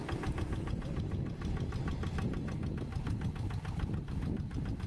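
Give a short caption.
Quick G3000 Zeva two-wheel hand tractor's single-cylinder diesel engine running hard under heavy tilling load in deep mud, with a fast, even chugging beat.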